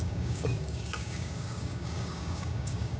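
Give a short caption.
Silicone spatula scooping and scraping peanut butter from a plastic jar into a measuring cup and a stainless steel mixing bowl, with scattered knocks of utensil on container.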